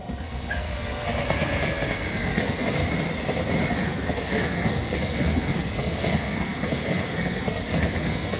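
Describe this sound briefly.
Freight container train passing close by: a loud, steady rumble with wheels clacking over the rail joints.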